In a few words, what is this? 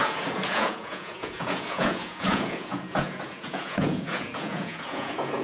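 shovel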